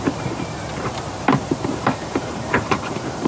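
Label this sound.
hand work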